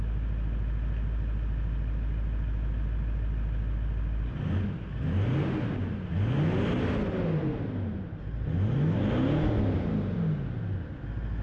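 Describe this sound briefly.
Toyota LandCruiser 200 Series V8 turbo-diesel idling through a freshly fitted 4-inch Manta DPF-back exhaust with no muffler.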